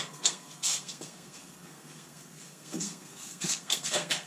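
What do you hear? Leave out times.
The lifting gear on a DIY steel gantry crane being worked to take the slack out before a 4,900-pound lathe is lifted.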